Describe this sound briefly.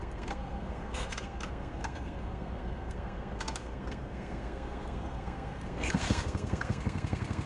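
Yamaha SR500 single-cylinder motorcycle engine: a few scattered clicks first.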